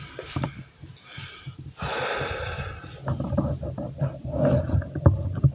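A person's breath: a short, noisy, snort-like breath about two seconds in, among scattered light clicks and taps.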